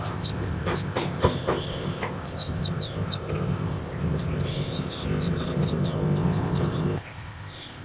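Small birds chirping in short, quick calls throughout, over a loud low steady hum like distant traffic or machinery that drops away suddenly near the end. A few faint clicks come about a second in.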